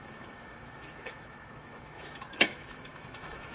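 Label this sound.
knock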